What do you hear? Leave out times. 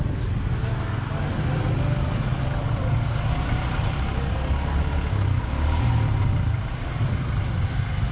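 Motorbike riding along, its engine running under a steady low rumble of wind on the microphone.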